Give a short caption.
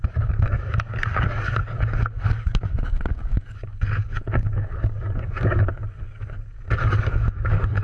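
Wind buffeting the action camera's microphone as a heavy low rumble, mixed with many sharp clicks and rustles.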